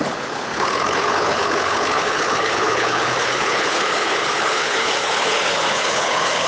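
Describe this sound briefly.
A TAF articulated forestry skidder's 160 hp MAN diesel engine working while it drags a hitched load of logs.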